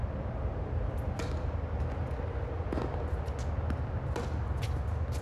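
Tennis ball struck by rackets and bouncing on a hard court during a rally: sharp pops roughly every second and a half, the loudest about four seconds in. A steady low rumble runs underneath.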